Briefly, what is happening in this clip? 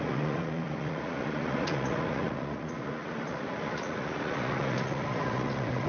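Diesel semi-truck engines running, a low hum that shifts in pitch over a steady wash of traffic noise.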